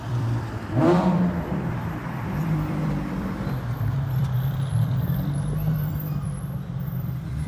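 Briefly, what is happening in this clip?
Ford GT40's V8 engine running at low revs as the car creeps along.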